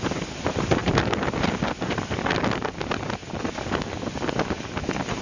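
Wind buffeting the microphone on the roof of a moving train, over the train's running noise.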